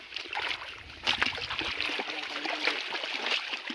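Shallow river water running and splashing around legs wading through it, with several sharp splashes, the loudest about one and a half seconds in.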